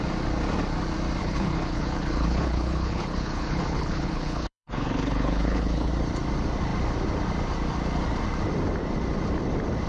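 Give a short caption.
Honda CRF250's single-cylinder four-stroke engine running steadily while the motorcycle is ridden.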